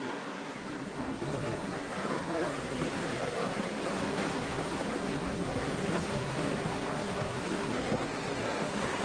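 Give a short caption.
Ocean surf breaking on the shore, with strong wind buffeting the microphone.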